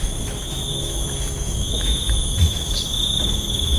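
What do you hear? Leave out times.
A chorus of insects chirring steadily, several high-pitched tones holding at once. Scattered light knocks and scuffs, like footsteps, sound beneath it.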